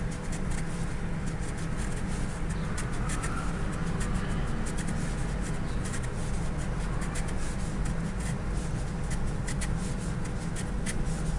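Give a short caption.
A long kitchen knife shaves a daikon radish into one thin continuous sheet (katsuramuki peeling), making a run of faint crisp ticks and a fine scraping. A steady low hum runs underneath.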